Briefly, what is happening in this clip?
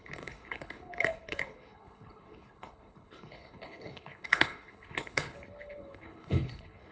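Tabby cat eating dry kibble from a glass bowl: irregular sharp crunches and clicks as it chews.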